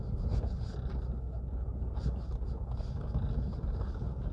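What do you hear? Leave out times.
Car driving slowly on a dirt road, heard from inside the cabin: a steady low rumble of engine and tyres.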